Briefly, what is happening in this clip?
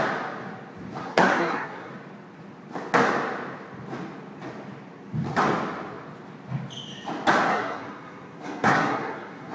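Squash rally on a glass show court.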